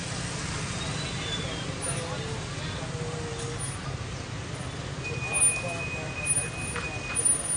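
Steady rumble of mixed motorbike and car traffic crossing a steel pontoon bridge.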